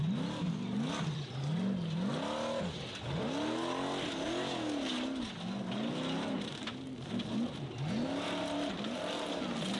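Formula offroad buggy's engine revving hard as it claws up a steep dirt slope, its pitch swinging up and down about once a second as the throttle is worked and the wheels spin in the loose ground.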